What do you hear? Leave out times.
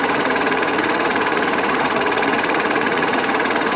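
Steady mechanical running hum, even and unchanging throughout, with no rise or fall in pitch or loudness.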